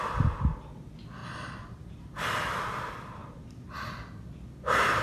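Breath blown at an iPhone 6S's built-in microphone in five puffs, three stronger ones of about a second each with two faint short ones between them. A couple of the blows catch the mic as a low wind rumble.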